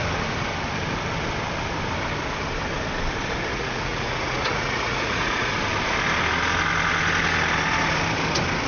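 Ford Ranger Raptor's four-cylinder bi-turbo diesel working at low speed as the truck crawls over ruts in four-wheel drive. It pulls harder for two spells, one past the middle and one at the end, with a couple of single sharp ticks between.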